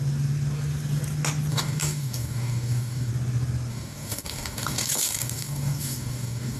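Small handling noises: a few sharp clicks and taps and a brief rustle about four and a half seconds in, as plastic glitter jars are picked up, shown and set down, over a steady low hum.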